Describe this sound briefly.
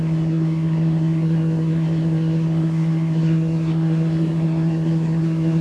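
An engine running steadily, a low unchanging hum with a few overtones.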